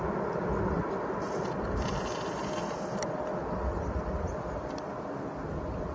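Jet engines of a twin-engine widebody airliner climbing away after takeoff: a steady low rumble that slowly fades as the plane recedes.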